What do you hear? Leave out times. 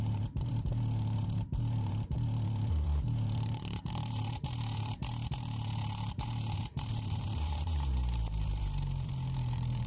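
Home subwoofer playing deep bass notes very loud.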